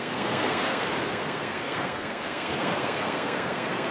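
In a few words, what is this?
surf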